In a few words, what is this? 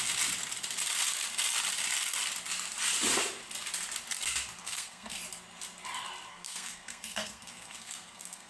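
handling noise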